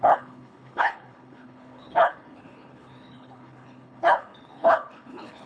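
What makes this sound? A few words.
dog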